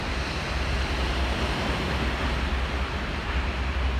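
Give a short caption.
Surf washing and breaking over a boulder shore, a steady rushing, with wind buffeting the microphone as a low rumble.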